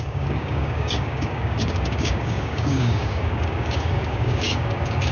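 Light clicks and scrapes of a car's fuel pump module being worked by hand down into the fuel tank opening, over a steady low rumble.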